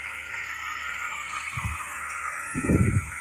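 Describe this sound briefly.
Steady hiss of water spray at a fire.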